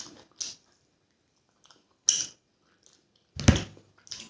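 Close-miked mouth sounds of a person eating rice and chicken curry by hand: five short, separate chewing smacks, the loudest a little under three and a half seconds in.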